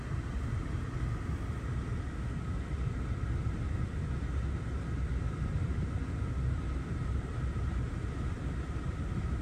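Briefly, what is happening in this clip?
Steady low road and engine rumble inside a moving Mercedes-Benz car's cabin, with a faint steady whine above it.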